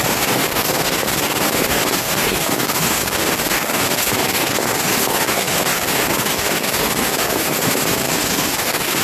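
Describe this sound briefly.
Heavy rain pouring steadily onto a paved street, a dense even hiss with close drops ticking all through it.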